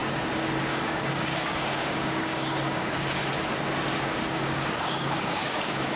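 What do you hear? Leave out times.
Steady, loud machinery din on a cathode ray tube production line: a constant hiss with a low hum and a steady higher tone underneath.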